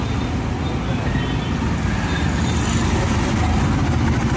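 Road traffic noise with a motor engine running close by. Its low, pulsing throb grows stronger near the end.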